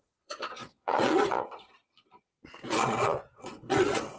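Rubbing and scraping handling noise in about five short bursts, the loudest a little over a second in: a wiring harness being fed down through a truck's engine bay.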